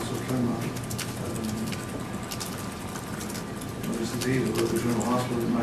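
A man's low voice talking indistinctly, with light clicks and a faint steady hum.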